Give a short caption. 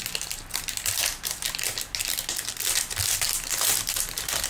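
Foil wrapper of a Topps Series Two jumbo pack of baseball cards being torn open and crinkled.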